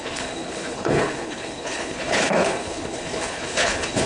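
Stacks of paper flash cards knocked down onto a table and handled in a cardboard box: a sharp knock about a second in, two more around two and a half seconds, and lighter taps near the end.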